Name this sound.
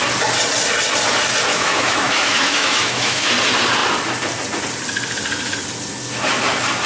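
hose spray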